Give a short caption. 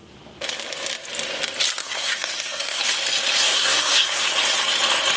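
Sirloin tip steaks sizzling as they hit hot olive oil in an enameled cast iron braiser.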